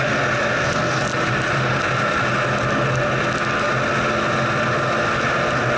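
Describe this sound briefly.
Snowmobile engine running steadily while the machine travels at speed, heard from the rider's position, with a constant drone and no revving changes.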